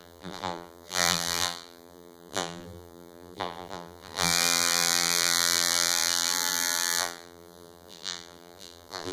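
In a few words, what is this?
power drill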